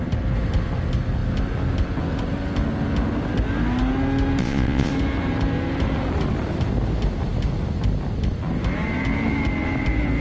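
Ski-Doo Renegade snowmobile's 850 two-stroke twin engine running under throttle, with steady track and wind noise. The engine pitch climbs about three and a half seconds in, drops away, and climbs again near the end.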